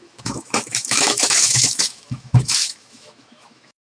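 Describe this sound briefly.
A cardboard trading-card box being torn open and its foil-wrapped card packs pulled out and handled.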